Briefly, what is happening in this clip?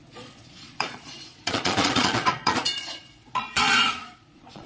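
Rice flour being stirred into boiling water in a pot to make khichu dough: a utensil scrapes and clinks against the pot.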